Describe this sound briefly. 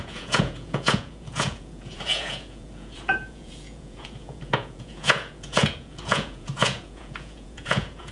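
Kitchen knife chopping peeled sweet potato into small cubes on a wooden cutting board.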